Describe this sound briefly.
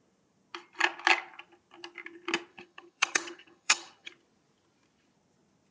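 Hands fitting a battery into the white plastic base of an IKEA SOLVINDEN solar LED lamp and pressing its battery cover into place: scattered plastic clicks, taps and rustles in several short clusters with quiet gaps between.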